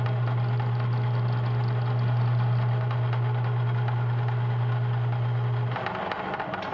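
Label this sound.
metal lathe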